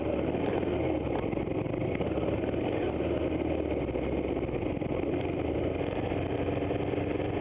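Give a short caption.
Onboard sound of an adventure motorcycle's engine running steadily at low trail speed, its pitch rising and falling a little as the throttle is worked.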